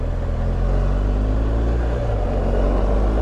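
BMW R1250 GS Adventure's 1254 cc boxer-twin engine running under way as the bike accelerates, its note rising in pitch in the second half.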